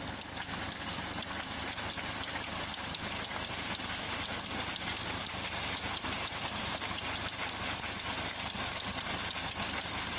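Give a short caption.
Thick jet of water gushing from a tubewell's discharge pipe and splashing into a channel, a steady rushing, splashing noise, with the tractor engine that drives the belt-driven pump running underneath.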